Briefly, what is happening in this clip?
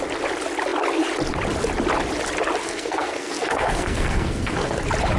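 Double-bladed kayak paddle dipping into calm water stroke after stroke, with irregular splashing from the blades.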